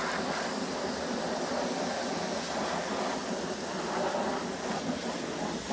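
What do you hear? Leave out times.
Car wash high-pressure wand spraying a steady jet of water onto a car's body: an even hiss of spray with no break.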